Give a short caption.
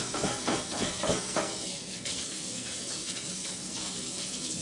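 Kitchen faucet running with a steady hiss while hands are washed under it.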